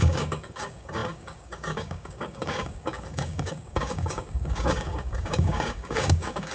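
Irregular low thumps and rustling of a phone being handled and jostled, with a couple of sharper knocks near the end.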